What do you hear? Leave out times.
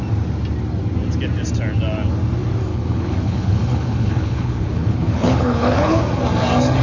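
A race car's engine running at idle, a steady low rumble heard from inside the roll-caged cockpit, with a man talking over it.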